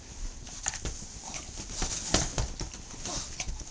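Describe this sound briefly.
Boston terrier scuffling with a pair of cotton underwear on a cushioned bed: irregular short rustles and scratches of fabric and paws.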